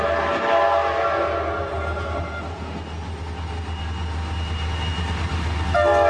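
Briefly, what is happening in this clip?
Diesel freight locomotive's air horn sounding two long blasts.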